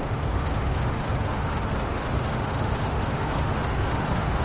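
Crickets chirping steadily: a high pulsed chirp repeating about five times a second, with a fainter, higher, rapid trill behind it.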